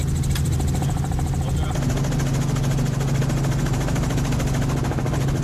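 Helicopter in flight heard from inside the cockpit: a steady engine and rotor drone with a fine, even pulsing, cutting off suddenly near the end.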